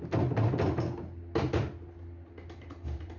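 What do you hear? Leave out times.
A CNY E900 embroidery machine being shaken and knocked by hand to imitate jolts in shipping.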